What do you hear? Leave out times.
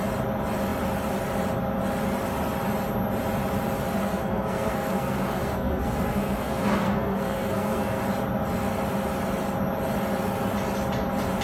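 Direct-to-garment T-shirt printer running mid-print.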